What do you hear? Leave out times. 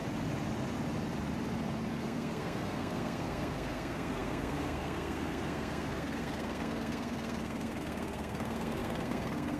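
Wheat flour mill machinery running: a steady, loud mechanical din with a low hum underneath, unchanging throughout.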